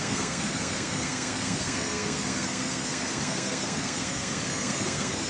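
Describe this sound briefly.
Steady hiss of workshop background noise, even and unchanging.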